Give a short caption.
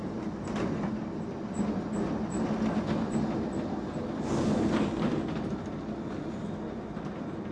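Manx Electric Railway electric tramcar running along the line: a steady running noise of motors and wheels.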